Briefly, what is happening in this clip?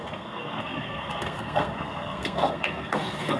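Slotted steel spatula stirring semolina halwa as it cooks down in jaggery syrup on a high gas flame: a steady hiss of the bubbling mix.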